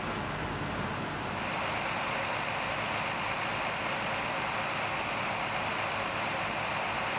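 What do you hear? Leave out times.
Heavy engines running steadily.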